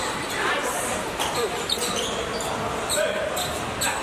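Basketball game sounds: a ball bouncing on the court and players' indistinct shouts and calls, echoing in a large hall.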